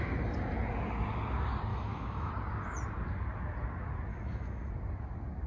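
Steady outdoor traffic noise with a low rumble, easing off a little after a couple of seconds, and a short, high falling bird chirp about two and a half seconds in.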